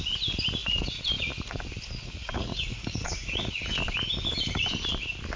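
A runner's quick footfalls thudding on a dirt woodland trail, with birds chirping in rapid, broken phrases above them.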